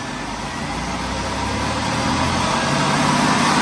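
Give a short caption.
1995 Jaguar XJR's supercharged 4.0-litre straight-six, still cold from several days of sitting, revved from idle.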